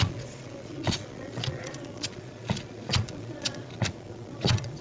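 A 1971 Hermes typewriter's mechanism clicking: about ten sharp, irregular mechanical clicks as its keys or levers are worked.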